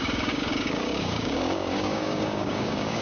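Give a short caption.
450 cc enduro dirt bike engine running while riding off-road.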